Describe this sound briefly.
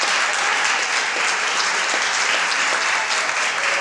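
Audience applauding steadily: many hands clapping at once, with a few faint voices calling out over it.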